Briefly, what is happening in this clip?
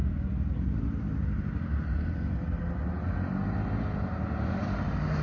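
Two diesel race cars, a big-turbo VW Polo 1.9 TDI and a BMW X3 3-litre diesel, running hard in a street race.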